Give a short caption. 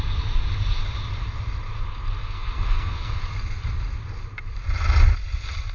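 Wind buffeting the microphone of a body-mounted action camera, with the hiss of sliding over groomed snow, during a downhill run.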